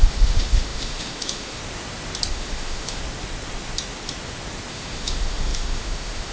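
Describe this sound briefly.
Irregular, scattered clicks of a computer mouse and keyboard during 3D modelling work, with occasional low bumps picked up by the microphone.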